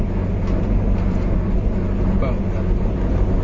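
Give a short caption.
Steady engine drone and road rumble heard from inside a vehicle's cabin while driving at highway speed.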